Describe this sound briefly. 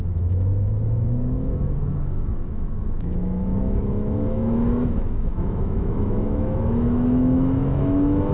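Porsche Cayman 987's 2.7-litre flat-six engine, heard from inside the cabin.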